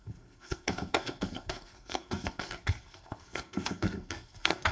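A deck of oracle cards being shuffled by hand: a run of quick, irregular soft clicks and flicks of card stock.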